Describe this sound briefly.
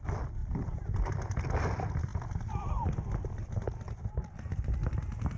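Paintball markers firing long, rapid strings of pops.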